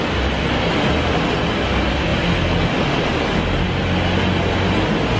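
Doosan HM-1250 horizontal machining center running under power: a steady mechanical hum with a low drone beneath a hiss.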